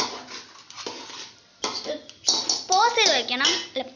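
A metal spatula knocking and scraping against a steel kadai as its frothy contents are stirred, a few short knocks in the first half; a child's voice speaking loudly in the second half is the loudest sound.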